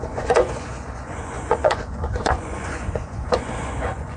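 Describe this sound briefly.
Short, sharp plastic clicks and snaps at irregular intervals, about nine in all.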